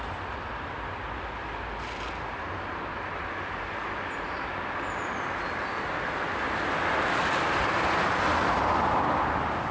Thomas Lewis Way, Southampton, UK - 034 Traffic, Trains, Birdsong, Rain
3 February 2017